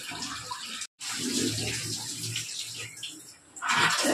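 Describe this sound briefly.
Kitchen tap running and water sloshing as rice is rinsed in a pressure cooker pot, with rinse water poured off into the steel sink.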